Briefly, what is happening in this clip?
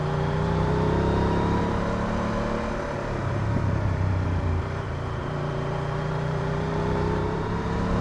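Triumph Tiger 1200 Rally Pro's three-cylinder engine running on the move, its pitch rising and falling as the throttle is opened and closed, over steady wind and road noise.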